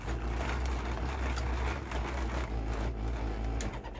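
3D-printed dual-cone pulse motor spinning, with a steady low hum and a noisy mechanical rattle broken by a few sharp clicks. Most of the noise comes from the magnets cogging as they pass the drive coils and from the base vibrating.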